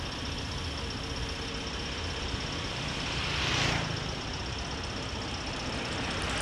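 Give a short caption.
Moving motorcycle: a steady low engine and road rumble with wind noise on the microphone.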